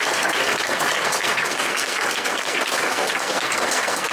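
A crowd applauding: many people clapping steadily together.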